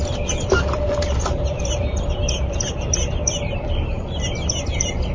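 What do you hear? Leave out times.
American robin nestlings begging at the nest: a dense, continuous run of short, high chirps.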